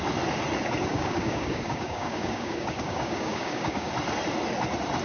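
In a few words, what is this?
train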